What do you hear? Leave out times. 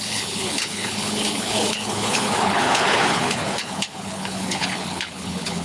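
Metal spatula scraping and clacking against a flat steel griddle in irregular sharp strikes, over the sizzle of pork slices, garlic and eggs frying. A steady low hum runs underneath.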